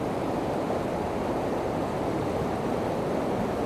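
River current rushing over rocks: a steady, even rush of flowing water.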